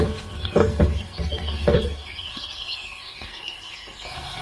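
A hand pats a paratha down on a hot iron tawa, a few soft thumps in the first two seconds, with birds chirping in the background. About four seconds in, a steady hiss rises: the gas burner turned up to full flame.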